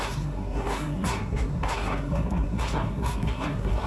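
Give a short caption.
Handwriting on paper: faint scratching of a writing tip in many short, uneven strokes.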